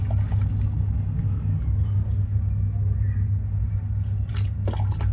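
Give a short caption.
Dry charcoal-cement chunks dropped and crumbled by hand into a plastic bucket of water, splashing and plopping.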